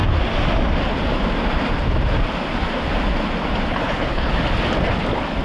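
Sea waves washing and breaking against rocks, with wind buffeting the microphone as a heavy low rumble over the first two seconds or so, then easing.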